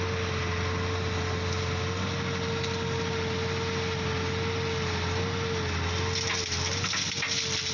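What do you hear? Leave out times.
JCB 3DX backhoe loader's diesel engine running steadily under work, with a continuous whine that wavers slightly now and then over a dense, coarse mechanical noise.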